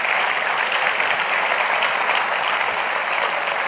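Large audience applauding, a dense steady patter of clapping that eases off slightly near the end.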